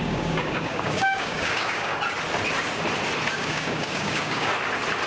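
JCB 3DX backhoe loader's diesel engine running while its bucket rips apart corrugated iron sheeting and timber, with steady metal rattling and scraping. A single sharp metallic clang rings out about a second in.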